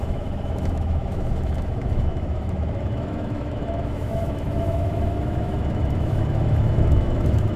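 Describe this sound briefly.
Isuzu Erga city bus with a compressed-natural-gas engine, heard from inside the cabin.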